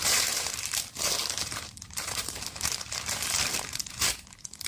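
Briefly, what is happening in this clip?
Clear plastic packaging bag crinkling as a large foam cake squishy is squeezed inside it, in irregular bursts of rustling with several louder crackles.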